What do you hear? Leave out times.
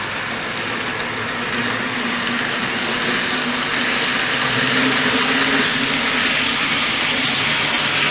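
N gauge Class 321 model electric multiple unit running at speed, its DCC sound decoder playing AC electric traction motor sounds through its small speaker over the rush of its wheels on the track. The sound grows gradually louder.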